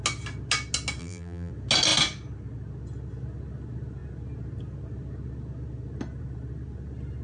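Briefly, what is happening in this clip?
A utensil scraping and clinking against a stainless steel frying pan as sauced fried chicken wings are moved from it onto a plate. Sharp clinks come throughout.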